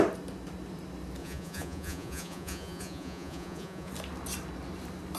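A sharp clink about a quarter second in, then faint soft scraping and light taps of a spoon stirring thick banana-oat batter in a ceramic plate.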